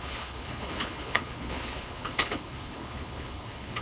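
Hand ratchet snugging down the small spanner-lock bolts on a differential's carrier caps: a few faint, scattered clicks, the loudest a little past the middle.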